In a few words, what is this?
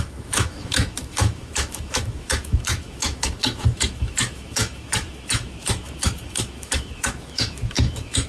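slime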